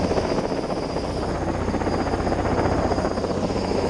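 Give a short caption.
Sikorsky S-58T heavy-lift helicopter hovering overhead, its rotor and turbine noise steady throughout, with a constant high turbine whine over a low rotor drone.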